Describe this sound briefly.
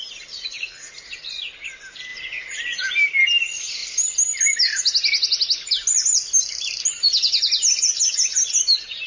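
A busy chorus of high chirps, short sweeping whistles and fast pulsed trills, swelling in two louder spells and thinning out in between.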